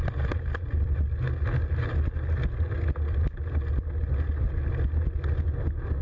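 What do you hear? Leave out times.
Wind buffeting the microphone of a handlebar-mounted action camera on a moving bicycle: a loud, steady low rumble, with scattered clicks and rattles from the bike.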